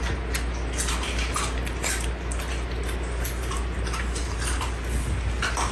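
A dog eating dry kibble from a bowl: irregular crunching and clicking, several times a second, over a steady low hum.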